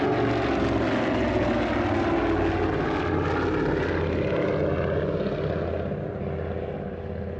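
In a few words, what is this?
propeller aircraft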